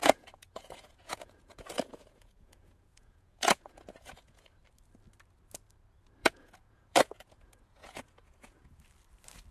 Using a shovel to dig a hole in very dry dirt. Recorded with a Zoom H5.
arid, dig, digging, dirt, dry, earth, field-recording, ground, hole, scraping, shovel, spade